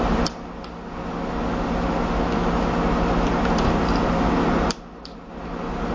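A few sharp plastic snaps as the laptop screen bezel's clips are pried loose, one about half a second in and a pair near the end. A steady hiss swells between the snaps and drops abruptly at each one.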